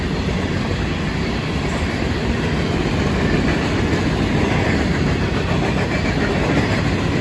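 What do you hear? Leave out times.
Florida East Coast Railway freight train's loaded-or-empty rock hopper cars rolling past close by, steel wheels clattering on the rails in a steady, loud noise.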